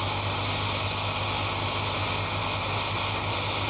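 Hot air rework gun blowing a steady hiss of hot air with a low hum underneath, heating a memory IC on a set-top box board to desolder it.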